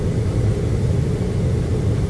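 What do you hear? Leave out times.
Library ambience: a steady, unchanging low rumble of room tone, with a faint thin high tone running through it.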